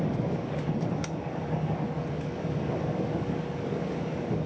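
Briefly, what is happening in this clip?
Cabin noise inside an E2 series Shinkansen car: a steady rumble and hum with one constant tone running through it, and a few faint clicks.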